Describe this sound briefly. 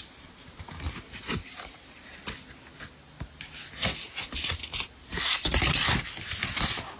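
Paper handling: stiff album cards and sheets rustling and sliding against each other, with light taps.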